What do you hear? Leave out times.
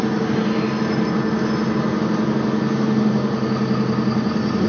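Alexander Dennis Enviro 400 double-decker bus's diesel engine and drivetrain droning, heard from inside on the upper deck while the bus moves through traffic.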